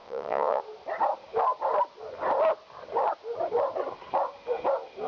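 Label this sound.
dog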